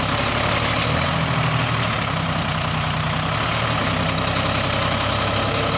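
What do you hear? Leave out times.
Hy-dynamic Dynahoe backhoe's Detroit Diesel four-cylinder diesel engine running.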